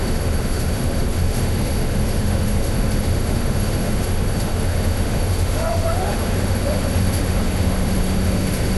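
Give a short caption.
Steady rumble of a vehicle driving at speed on a highway, engine, tyre and wind noise running evenly without a break.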